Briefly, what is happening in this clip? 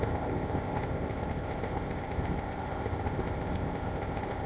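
Bizon Z040 combine harvester's diesel engine running steadily at working speed, heard close up from the machine, while its unloading auger runs, pouring grain into a trailer.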